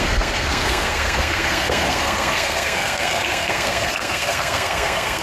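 A forest creek running steadily, a continuous even rush of flowing water.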